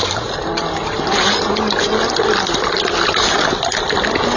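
Light splashing and wet crackling of shallow muddy water as an Austar SCX10 II clone RC crawler creeps through it, growing busier after about a second.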